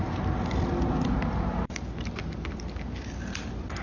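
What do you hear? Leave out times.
A cat biting and gnawing on a wooden pencil, its teeth making a scatter of small sharp clicks and crunches.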